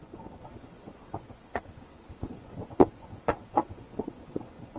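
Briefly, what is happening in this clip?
Pizza dough being pressed and patted flat on a floured work surface.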